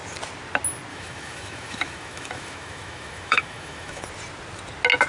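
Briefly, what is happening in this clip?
Peeled wooden poles clicking and knocking against each other as they are handled and lashed into a frame.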